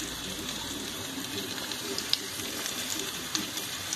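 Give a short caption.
Flour-dredged fish pieces frying in hot oil in a pan: a steady sizzle with scattered small crackles.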